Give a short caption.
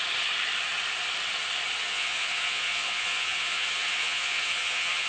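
Hot oil sizzling and crackling steadily in a frying pan as kupaty sausages fry.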